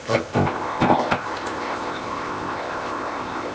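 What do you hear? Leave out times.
Large commercial stand mixer running, beating cake batter in a steel bowl: a steady motor hum and whir.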